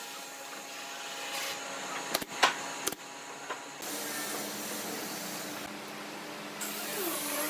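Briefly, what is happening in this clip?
Pneumatic brad nailer firing into pine boards.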